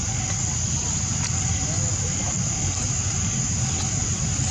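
Outdoor ambience: insects buzzing steadily in a constant high drone over a low, even rumble.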